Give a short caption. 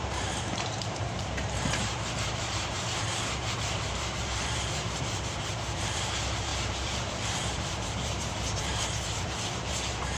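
Sandpaper on a hand block rubbing over a Hyundai Accent's repaired front fender in continuous back-and-forth strokes, a steady scratchy sanding sound: the panel is being smoothed by hand before it is painted.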